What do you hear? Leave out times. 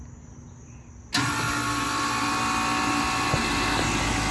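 A 1989 Carrier TECH2000 three-phase, 4-ton central air conditioner condensing unit starting up.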